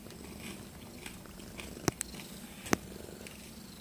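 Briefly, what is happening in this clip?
Mother cat purring, a faint steady low rumble, while her newborn kittens nurse. A few sharp clicks stand out.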